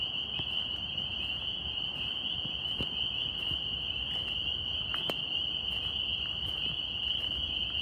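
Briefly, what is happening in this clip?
Dense chorus of northern spring peepers: many high peeps overlap into one continuous, steady shrill ringing, with single peeps standing out above it.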